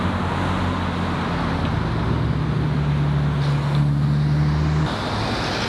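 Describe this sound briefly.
Street traffic and idling vehicle engines, a steady low hum with road noise.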